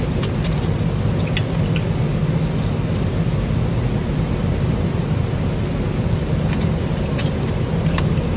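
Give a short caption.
Steady low machine rumble in the background, with scattered light metallic clicks and taps as parts and tools are handled on the engine.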